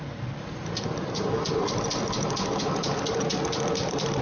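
Wadkin pattern lathe switched on about half a second in, spinning a Jacob's chuck on its new taper arbor: a steady high whine with a regular ticking that speeds up as the spindle comes up to speed, settling at about five ticks a second.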